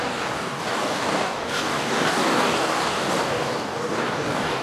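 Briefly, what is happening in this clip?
Wind blowing across the microphone over choppy water, a steady rushing noise.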